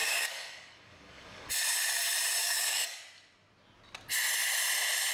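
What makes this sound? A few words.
air blow gun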